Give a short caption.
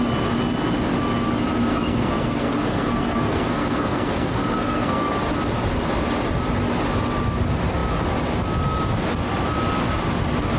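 Steady, loud ramp machinery noise from aircraft refuelling equipment.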